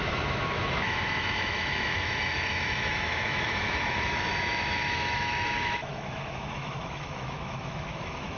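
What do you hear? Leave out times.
Ilyushin Il-76 transport's four turbofan engines running, a dense steady noise with a high steady whine.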